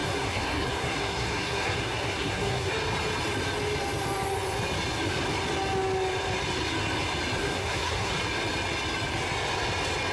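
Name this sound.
passenger train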